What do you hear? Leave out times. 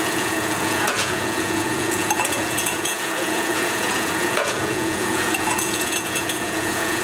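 A metal-forming press in an oil filter workshop running with a steady hum and a few sharp metal knocks as steel filter housings are pressed.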